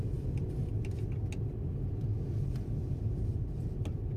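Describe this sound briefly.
Steady low car rumble heard inside the cabin.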